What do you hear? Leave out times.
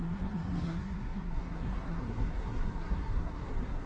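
Steady low drone of a large car ferry's engines and machinery heard from inside the ship, with a constant hum and a few faint clicks.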